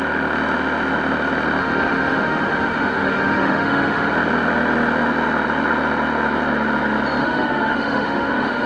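Honda XR125L motorcycle's single-cylinder engine running steadily on the move. Near the end a short high beep starts repeating about twice a second.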